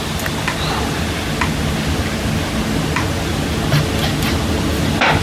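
Computer mouse clicks, scattered and separate: several faint ones and a louder, sharper click near the end, over a low steady hum.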